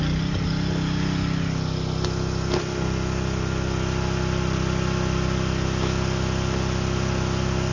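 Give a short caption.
Gas pressure washer engine running steadily under load, with the hiss of the high-pressure spray on concrete.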